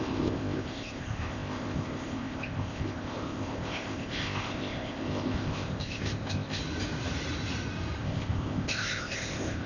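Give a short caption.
Double-stack intermodal freight cars rolling past at close range: a steady rumble of steel wheels on rail with wheel clatter. Brief high-pitched wheel squeals come a few times.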